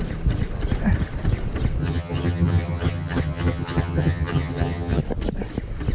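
Wind buffeting an action camera's microphone on a boat at sea, a steady low rumble broken by many quick irregular knocks and taps.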